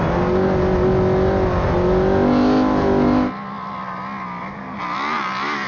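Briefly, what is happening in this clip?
Off-road trophy truck's engine revving hard at racing speed, its pitch rising, falling and stepping between gears, with the sound changing abruptly several times.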